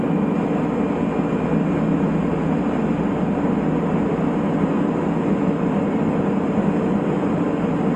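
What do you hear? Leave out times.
Cockpit cabin noise of a Cessna P210 Silver Eagle in flight: its turboprop engine and propeller make a steady, even drone with a constant low tone in it.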